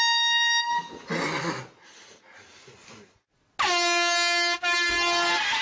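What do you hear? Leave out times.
Two blasts from air horns.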